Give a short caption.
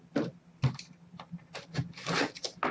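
A cardboard hockey card box being picked up and handled: irregular rustles, scrapes and taps of cardboard and wrapping, some of them crinkly.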